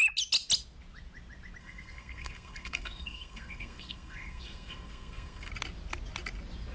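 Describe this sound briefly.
White-rumped shama singing in two loud bouts.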